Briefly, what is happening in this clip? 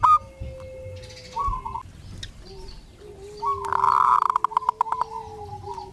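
Zebra dove (perkutut) singing.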